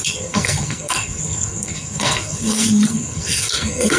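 Eating sounds at a table: scattered light clicks and taps of metal forks spearing fried fish balls and kikiam from a plastic container and off a banana leaf, with mouth sounds of chewing and a brief low hum about two and a half seconds in.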